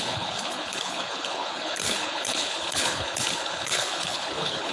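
A run of five sharp knocks, about two a second, near the middle, with a couple of lighter clicks just before, over a steady outdoor hiss.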